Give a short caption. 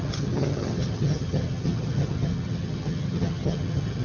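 Passenger train running at speed, heard from an open coach doorway, with a steady rumble of wheels on rail.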